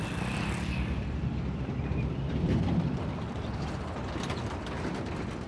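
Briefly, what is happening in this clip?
Road traffic: vehicles driving past on a paved road.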